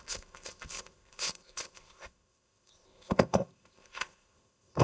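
Ratchet with a 10 mm socket clicking in quick strokes, about four or five clicks a second, as the nut on the car battery's positive terminal clamp is loosened. The clicking stops about two seconds in, and two louder clunks follow as the terminal clamp is worked off the battery post.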